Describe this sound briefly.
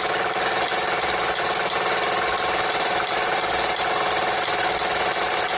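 Jensen 25GR model steam engine running steadily and driving belt-powered miniature accessories: a steady mechanical whir with a quick, regular ticking.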